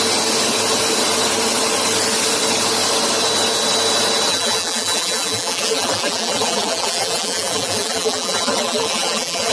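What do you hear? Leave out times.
Three Bissell vacuum cleaners (a PowerLifter and two PowerForces) running together through hoses taped side by side, sucking up shredded paper and plastic debris: a steady drone with a thin high whine over it.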